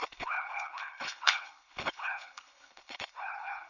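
A dog yelping three times, about a second apart, with a sharp click of plastic about one and a half seconds in as the white iPhone docks are handled.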